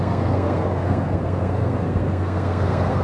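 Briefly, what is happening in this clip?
Harbour ambience.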